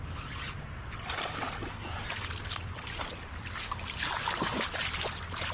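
Hooked smallmouth bass thrashing at the surface beside a kayak: scattered sharp splashes, coming thick and fast in the last couple of seconds, over a steady low rumble.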